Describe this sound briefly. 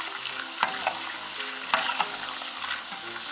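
Chak-chak dough pieces deep-frying in a steel pot of hot oil with a steady sizzle. A metal skimmer stirs them, clinking and scraping against the pot several times.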